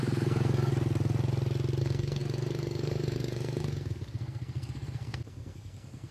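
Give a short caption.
Small single-cylinder four-stroke underbone motorcycle engine running steadily at low revs close by as it crawls through mud.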